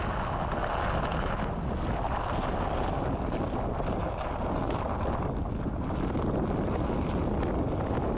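Steady wind rush on a microphone mounted on the hood of a moving vehicle, over the vehicle's running and road noise as it drives along a snowy lane.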